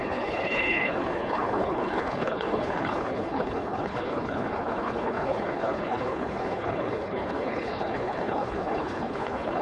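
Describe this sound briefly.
Crowd hubbub: many people talking at once around the microphone, a steady babble with no single voice clear.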